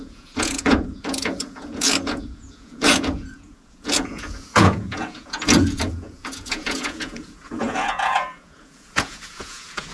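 Irregular metallic clicks and knocks from a cam lock and door latch being handled and fitted on a service truck's metal toolbox door, the loudest about four and a half seconds in, with a brief rattle shortly before the last sharp click.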